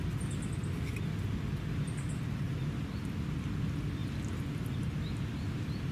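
Steady rain falling on the tent, with a few faint, short high chirps.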